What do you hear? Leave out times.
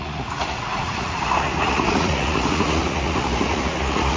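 Blue-and-silver diesel multiple unit passing at speed, with running noise and wheels on the rails.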